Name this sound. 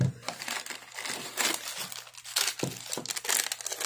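plastic bag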